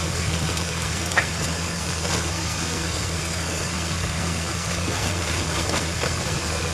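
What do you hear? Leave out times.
Washed rice being scraped by hand from a plastic bowl into a pot of milk.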